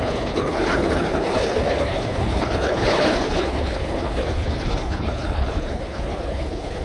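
Freight train of loaded lumber flatcars rolling past close by: a steady rumble of steel wheels on the rails, swelling slightly about halfway through.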